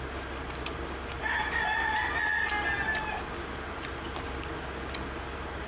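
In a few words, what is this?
rooster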